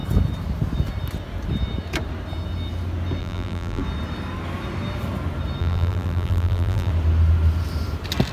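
Car bonnet being opened and propped on its metal stay rod: a few sharp clicks and knocks over a steady low rumble that swells near the end.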